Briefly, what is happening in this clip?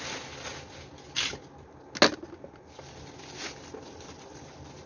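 Clear plastic wrap being pulled and crumpled off a fridge, crinkling and crackling irregularly, with a few sharp clicks and knocks.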